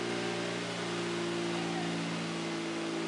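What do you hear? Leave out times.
Turbocharged, stock-long-block Vortec 4200 inline-six running under load on a chassis dyno, its engine note held and slowly climbing in pitch.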